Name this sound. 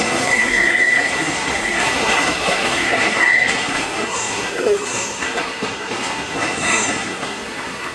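train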